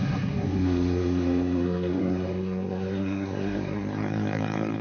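A large bus's engine running hard as the bus passes close, its pitch sliding as it goes by and then dropping away near the end. In the first couple of seconds the high tones of a multi-tone Basuri telolet horn fade out over it.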